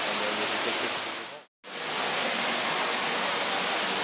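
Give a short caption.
Steady rushing of falling water from a waterfall, a constant hiss with no clear pattern.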